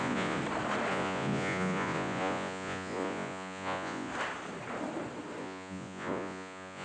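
Congregation sitting down in church pews after the Gospel: a rustling, shuffling noise of clothing, feet and benches, with a few knocks, that dies away gradually.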